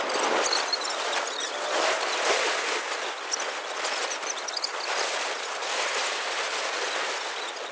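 Wind rushing over a phone microphone on a moving motorcycle: a steady, loud rush broken by frequent crackling buffets.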